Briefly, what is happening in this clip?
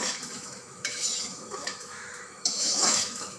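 Steel spoon scraping and stirring roasting coriander seeds around a metal kadai, with repeated scrapes and clinks against the pan as the seeds are scooped out onto a plate.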